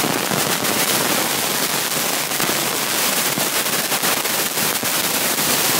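Steady hiss from the recording with a short rustle at the very start and a few faint clicks later, like light handling noise.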